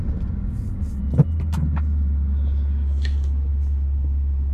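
Maserati Quattroporte's 4.2-litre V8 heard from inside the cabin, its low rumble settling into a steady idle after a sharp click about one and a half seconds in. A few light clicks sound over it.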